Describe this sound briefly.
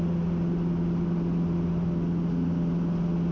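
Cessna 150's Continental O-200 four-cylinder engine and propeller droning steadily in flight, heard from inside the cabin.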